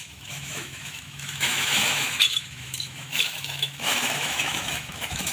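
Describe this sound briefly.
Loose plastic Lego bricks clattering and clicking against each other as hands rummage and sort through a pile of them.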